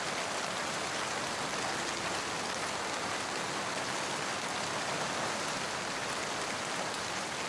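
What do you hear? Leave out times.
Steady rain splashing on a wet tiled porch floor, an even hiss of many drops.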